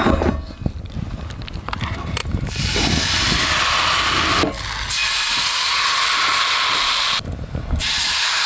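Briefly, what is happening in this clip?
Thick wagyu steak searing in a hot frying pan over a campfire, a loud, steady sizzle.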